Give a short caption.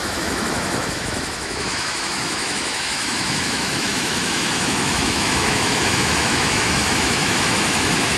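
Ocean surf breaking on a sandy beach, a steady rushing wash, with wind buffeting the microphone.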